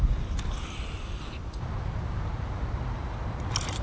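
Fishing reel being cranked during a retrieve: a brief high whir about a second in, with a sharp click at the start and a few more near the end, over low rumbling handling noise.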